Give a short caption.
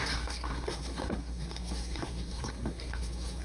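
Ajax, Pine-Sol and Palmolive paste balls crumbled between gloved hands: soft gritty crackling of breaking chunks and falling powder, with several louder crunches as bigger pieces break.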